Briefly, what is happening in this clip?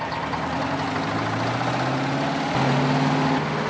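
Semi-truck diesel engines running.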